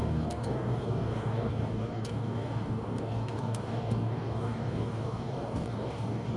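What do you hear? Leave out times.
Steady low rumble of a car's engine and tyres heard from inside the moving cabin.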